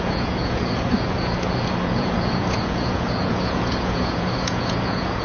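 Crickets chirping in a fast, even train of high short pulses, over a low steady hum.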